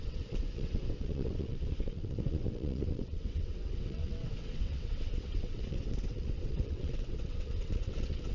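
Fishing boat's engine running, a steady low rumble.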